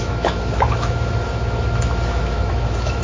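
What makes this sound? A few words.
pouring water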